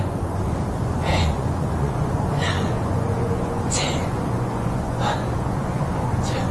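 A man breathing hard, with sharp, rhythmic breaths about every second and a half, winded from a long set of push-ups and squats.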